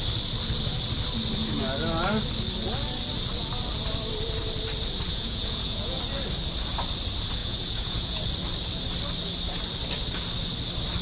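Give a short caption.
Steady, high-pitched drone of a cicada chorus, unbroken throughout, over a low street rumble.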